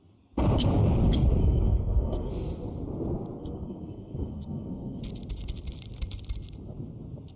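A cough, set against a sudden loud, deep rumble that starts under half a second in and fades slowly over about seven seconds.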